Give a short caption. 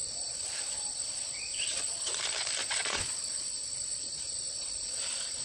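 Insects droning steadily at a high pitch.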